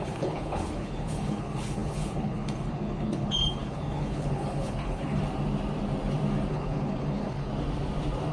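Passenger elevator car running, a steady mechanical hum and rumble, with a short high beep about a third of the way in and a knock near the end as the doors open.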